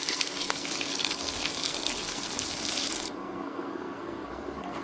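Fish pieces frying in hot oil in a steel pan: a dense sizzle with many fine crackles. About three seconds in it cuts off abruptly to a quieter, duller sizzle of hot oil.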